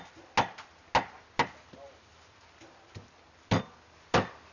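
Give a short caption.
Cleaver chopping a raw duck into pieces on a chopping board.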